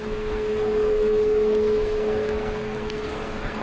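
A single steady tone, swelling in the middle and fading out near the end, over a fainter, lower steady hum.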